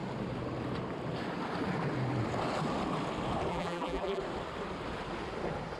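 Wind buffeting the microphone over the wash of sea waves, growing louder through the middle.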